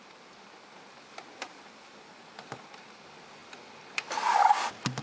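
Steady hiss of falling rain with scattered sharp ticks. About four seconds in there is a brief, louder rushing burst, followed by a couple of knocks.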